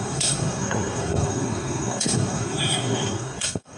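Star-shaped cookie cutter pressing through set jelly and tapping the plastic dish: four faint, sharp clicks about a second apart.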